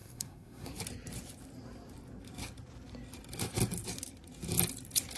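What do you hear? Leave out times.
Flat razor blade scraping and scratching at a slab of sedimentary rock to expose a fossil fish, in irregular strokes.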